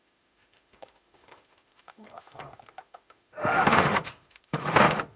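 Two loud, rough strokes of a hand scraper against a painted wooden house wall, about three and a half and four and a half seconds in, after a near-silent start with faint knocks.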